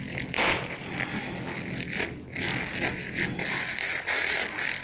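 Plastic bubble wrap being unwrapped and handled: crinkling and rustling with small ticks, and one sharp snap about half a second in.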